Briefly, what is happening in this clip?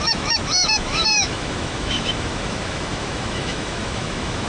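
A flock of geese flying overhead, calling in short high honks that each rise and fall in pitch. The calls come in three bunches.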